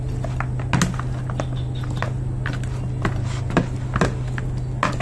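Stainless steel perforated skimmer ladle knocking and scraping against a plastic bowl while tossing pieces of steamed duck in dry spice mix: irregular light clicks and taps, the loudest about five seconds in, over a steady low hum.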